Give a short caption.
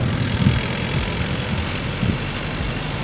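Open-top Jeep's engine running as it pulls away and drives off, its sound fading steadily as it moves away.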